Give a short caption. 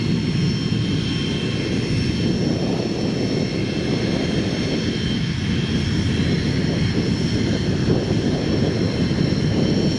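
Jet aircraft turbofan engines running: a steady rushing sound with a high whine of several tones.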